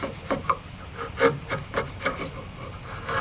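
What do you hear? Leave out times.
Wood chisel paring dense osage orange on a gunstock, used like a hand plane.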